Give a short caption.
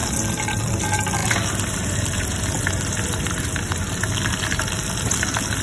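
Pork belly frying in hot oil in an aluminium mess tin: a steady sizzle with many small crackles.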